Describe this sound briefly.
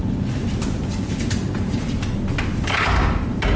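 An interior door being pushed and shaken against its frame.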